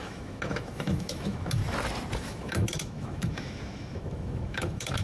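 Click-type torque wrench set to 215 Nm working a steel wheel's lug nut: short sharp metallic clicks, scattered and often in quick twos and threes.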